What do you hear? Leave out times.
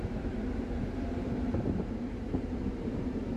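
Konstal 105Na tram heard from inside the passenger saloon while running: a steady rumble of wheels and running gear.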